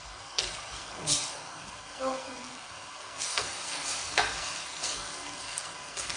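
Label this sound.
stirring pot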